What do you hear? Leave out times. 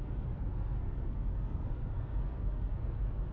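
Steady low rumble of a car driving on city streets: road and tyre noise with engine drone.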